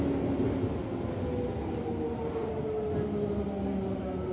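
Running noise inside a Toei Asakusa Line 5300 series subway car: the GTO-thyristor VVVF inverter whines as several thin tones sliding slowly downward, over the low rumble of wheels on track.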